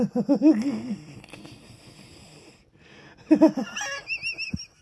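A man laughing: a quick run of laugh pulses falling in pitch and fading after about a second, then a second burst about three and a half seconds in that ends in a high, wavering squeal.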